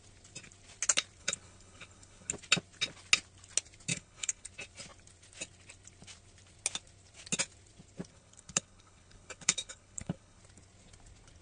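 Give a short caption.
A plastic serving fork stirring ceviche (raw fish, red onion, avocado) in a glass bowl, with irregular clicks and knocks as it hits the glass.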